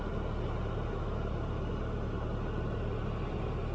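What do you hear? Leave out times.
Cessna 172's piston engine and propeller running steadily, a constant drone heard from inside the cockpit.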